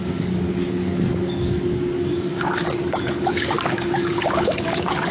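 Water splashing and sloshing in a basin as a mud-covered toy animal figure is swished and rubbed clean by hand. The splashing starts about two and a half seconds in, as a run of small splashes and drips.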